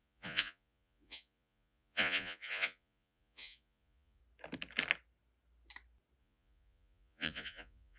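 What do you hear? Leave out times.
Small flower-shaped sealing wax beads clicking and clattering against each other and the clear plastic drawer as they are picked through, in about a dozen separate short clatters over a low handling rumble.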